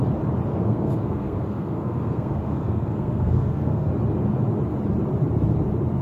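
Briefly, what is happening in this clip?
Steady road and engine noise of a car driving at cruising speed on an asphalt highway, heard inside the cabin through a dash cam's microphone.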